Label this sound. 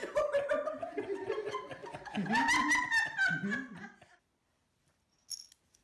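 laughter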